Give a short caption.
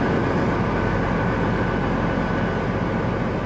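DB class 218 V12 diesel-hydraulic locomotive hauling a double-deck passenger train away, its engine and wheels on the rails fading steadily as it recedes.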